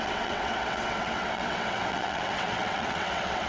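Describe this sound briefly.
Heavy engine running steadily, a constant mechanical drone with no pauses.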